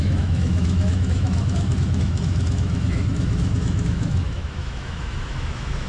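Motor vehicle engine, a steady low rumble that eases off about four and a half seconds in.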